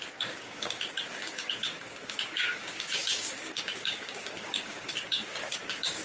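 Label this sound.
hand fan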